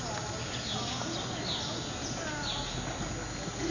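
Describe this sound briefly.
Arabian show horses trotting on the arena's dirt footing, their hoofbeats under the talk of nearby spectators.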